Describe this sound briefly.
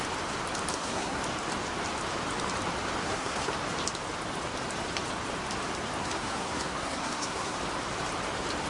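Steady rain falling: an even hiss with scattered light, sharp drop ticks.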